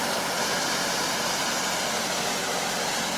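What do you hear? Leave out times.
Tractor engine running steadily as it pulls a Kobashi rotary puddling harrow through a flooded rice paddy, with the harrow churning muddy water. The sound fades gradually as the tractor drives away.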